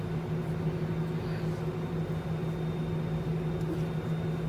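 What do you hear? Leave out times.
Steady low hum of an airliner cabin waiting for takeoff.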